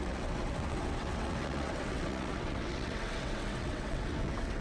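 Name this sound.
truck engine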